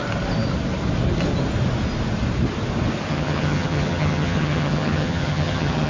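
Metre-gauge steam locomotive working towards the station with its train, heard as a steady low noise, with a few faint high bird chirps.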